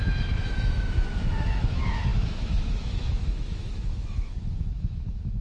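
Aircraft passing by: a high engine whine falling slowly in pitch over a deep rumble, the whine dying away about halfway through and the rumble fading toward the end.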